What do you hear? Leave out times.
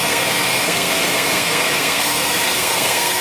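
Band sawmill blade cutting lengthwise through a wadang (bayur, Pterospermum javanicum) log: a loud, steady, continuous sawing noise.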